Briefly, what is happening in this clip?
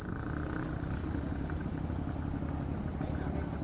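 Honda CB150R single-cylinder motorcycle engine revving up in a rising pitch.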